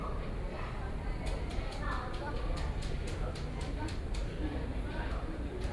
walking in the station, Binaural recording, Zoom H6+ Soundman OKM II
Xuhui, Shanghai, China, 23 November 2013